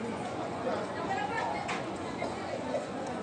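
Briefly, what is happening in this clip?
Indistinct background chatter of people in a fast-food restaurant, with a paper food wrapper rustling and crinkling a few times.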